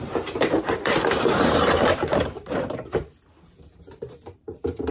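Cardboard box sliding up off a clear plastic display case: rustling and scraping for about three seconds, then a few light clicks and knocks of the packaging.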